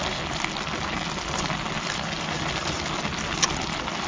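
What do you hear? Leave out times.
Camp stove burning steadily under a pot of simmering water, with a few light clicks.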